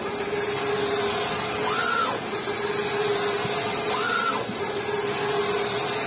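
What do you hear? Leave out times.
Four-colour flatbed UV printer printing on wooden panels, its print-head carriage shuttling back and forth over a steady machine hum.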